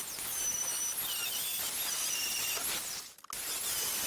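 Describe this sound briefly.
Corded handheld power tool cutting through a polished stone benchtop slab, a high whine that shifts in pitch as the blade works the cut.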